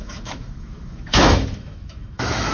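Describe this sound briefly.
Truck cab door and handles being worked as someone climbs out of a Ford C-series cab: a handful of sharp clicks and knocks.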